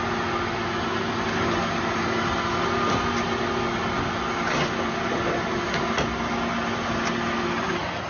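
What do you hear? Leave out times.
Steady mechanical hum inside a farm machine's cab, with a low drone and a fainter higher whine held level.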